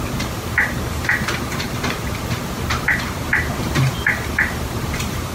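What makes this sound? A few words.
touchscreen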